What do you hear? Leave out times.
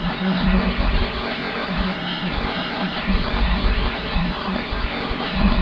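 Steady electrical hum with a strong low tone and a faint hiss, unchanging throughout, from the recording setup's background noise.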